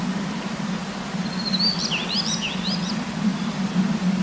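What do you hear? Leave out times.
Male Daurian redstart singing.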